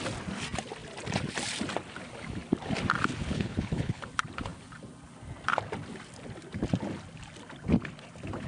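Wind gusting on the microphone with choppy waves slapping and splashing against the side of a small fishing boat, uneven, with many short sharp splashes.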